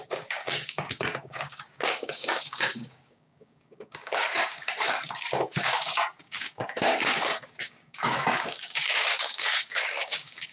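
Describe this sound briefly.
Foil trading-card pack wrapper crinkling and tearing as it is opened by hand, in irregular crackling bursts with short pauses between them.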